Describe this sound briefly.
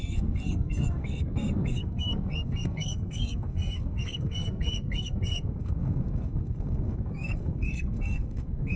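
Osprey calling.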